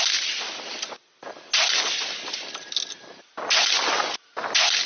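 Four shots from a Sako single-shot bench rest rifle chambered in 6 PPC USA, each a sharp report that dies away over about a second, spaced one to two seconds apart.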